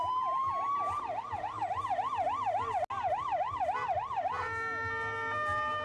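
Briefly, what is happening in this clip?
Police car sirens.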